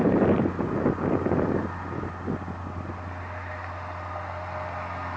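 Thunder from a nearby lightning strike: a sudden loud clap, then rolling rumbles that die down over about two seconds into a low, steady rumble.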